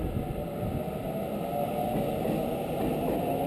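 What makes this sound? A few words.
electric train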